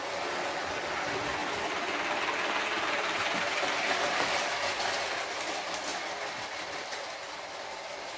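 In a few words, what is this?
model train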